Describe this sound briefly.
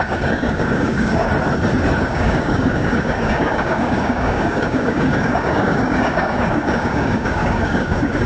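Express train's passenger coaches passing at speed close by: steel wheels running steadily on the rails, with no let-up.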